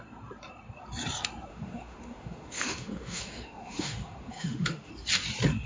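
Irregular rustling and scraping right against the microphone, of a padded jacket rubbing close by, with the scrapes coming thicker and louder in the second half.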